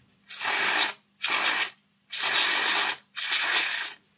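Aerosol contact cleaner sprayed in four short hissing bursts, the third a little longer than the others.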